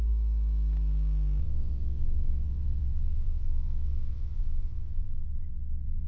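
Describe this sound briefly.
A subwoofer test-tone sweep gliding steadily down from 150 Hz to 20 Hz through a sealed box with an NVX VCW122 subwoofer and Earthquake Sounds Slaps M-12 passive radiators, heard inside the car cabin. The tone grows louder and picks up overtones in its lower part, peaking around 47 Hz, the box's strongest frequency.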